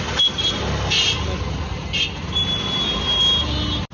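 Road traffic: vehicle engines running in a steady low rumble, with short higher-pitched sounds about a second in and about two seconds in.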